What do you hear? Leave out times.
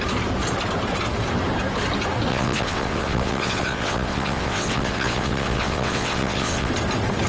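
A 1924 610 mm-gauge steam locomotive and its carriage running steadily along the track: a constant rumble of wheels and machinery with light rattling clicks.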